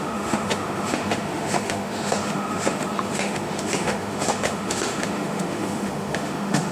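A deck of paper playing cards handled by hand, cards thumbed off the deck one by one and dealt onto a wooden table: an irregular run of light snaps and slaps.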